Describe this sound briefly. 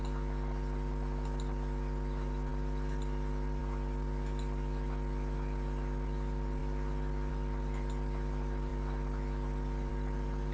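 Steady electrical hum with a strong low drone and several higher overtones.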